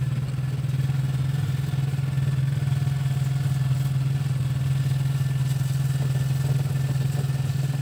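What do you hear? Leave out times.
Motorcycle engine of a sidecar tricycle running steadily on the move, heard from in the sidecar as a loud, even low drone.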